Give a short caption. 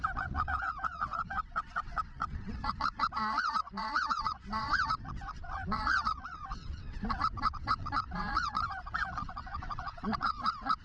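A large flock of geese calling as it approaches, many short honks and yelps overlapping in a dense, continuous chorus.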